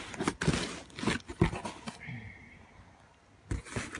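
Plastic bubble wrap and packing crinkling and crackling as hands rummage through a packed cardboard box. The rustling dies away a little past halfway, then starts again near the end.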